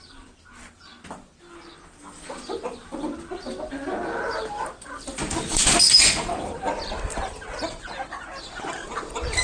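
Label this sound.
bird wings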